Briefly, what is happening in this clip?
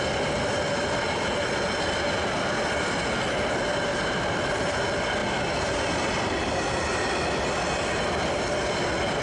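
Freight train crossing a level crossing at close range.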